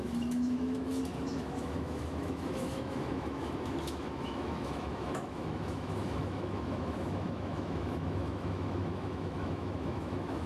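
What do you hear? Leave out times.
Tram accelerating, heard from inside the driver's cab.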